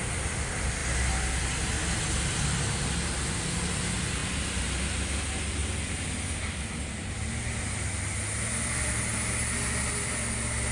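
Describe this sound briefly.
Heavy diesel truck engines climbing a steep hill, with other road traffic passing.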